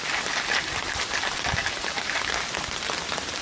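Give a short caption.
Popcorn kernels popping in a covered pan held over a wood campfire: a dense, irregular patter of sharp pops that sounds much like rain.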